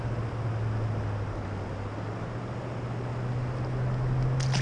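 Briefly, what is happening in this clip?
Steady low rumble and rush of wind buffeting the microphone outdoors.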